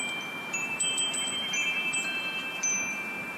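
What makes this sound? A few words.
wind chime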